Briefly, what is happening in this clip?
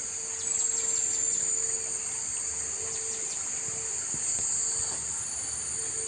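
Steady chorus of insects: a continuous high-pitched buzz, with a lower steady drone beneath. Now and then a bird gives a short, high, falling call, and there are stretches of rapid ticking.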